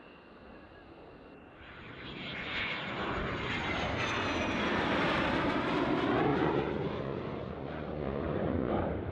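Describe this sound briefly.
F-16 fighter jet's engine.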